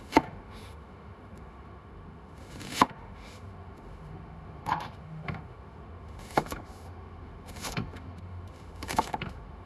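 Cleaver-style kitchen knife chopping red onion and garlic on a wooden end-grain cutting board: single sharp chops a second or two apart, with some scraping of the blade on the wood.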